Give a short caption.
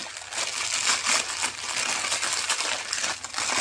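Crinkly packaging crackling and rustling as it is handled to unwrap a fold-up drinking cup, a lot of noise.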